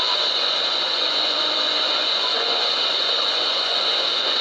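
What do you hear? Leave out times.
Steady static hiss from the small loudspeaker of a portable radio modified to receive shortwave up to 29 MHz, tuned in the 27 MHz band with no voice coming through. A few faint short whistles come and go in the noise.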